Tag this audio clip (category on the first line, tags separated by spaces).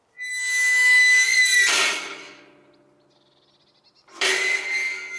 Sound effects > Objects / House appliances
Dare2025-06A squeeky gate metal-sound squeaky-gate squeaky squeek metal-gate squeak